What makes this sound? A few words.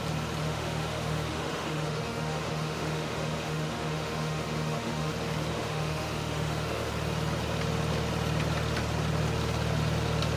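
skid-steer loader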